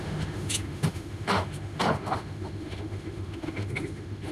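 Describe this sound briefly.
Metal clinks and knocks of motorcycle wet-clutch parts (clutch plates, clutch basket and housing) being handled and pulled off the shaft by hand as the clutch is taken apart. The clicks are scattered.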